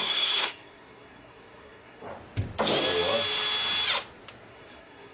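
Power drill/driver spinning in two short runs of a little over a second each, its whine rising as it starts and falling as it stops, backing out panel screws. A light knock comes just before the second run.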